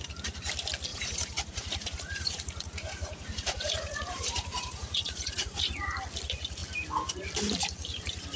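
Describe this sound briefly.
Sand-cement clumps crunched and crumbled by hand over a steel tub of water: dense gritty crackling.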